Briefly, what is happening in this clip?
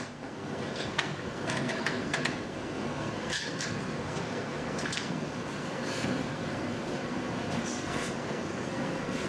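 A plastic pitcher of tea being handled.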